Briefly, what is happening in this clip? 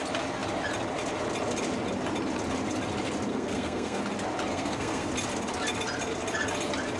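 A 1949 type N two-axle tram running, heard from inside the cab: a steady rumble and rattle of the wheels on the rails.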